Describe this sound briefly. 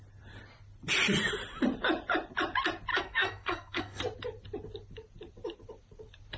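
A young girl laughing.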